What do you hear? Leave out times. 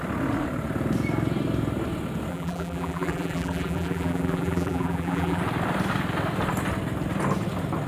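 Diesel engine of a Sumitomo S160 hydraulic excavator running close by while it digs. It runs steadily, its note rising and falling a few times as the machine works.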